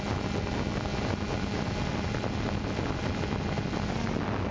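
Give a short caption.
DJI Phantom 2 quadcopter's motors and propellers humming steadily, heard through the GoPro mounted on the drone itself.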